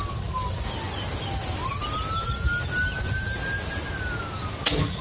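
A single PCP air rifle shot, a sharp crack about five seconds in. Before it, a faint siren wails, its pitch falling, then rising and falling again.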